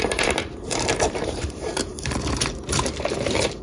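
Jewelry being handled and sorted out of a bag: crinkling and rustling with irregular small clicks and taps, the loudest about half a second in.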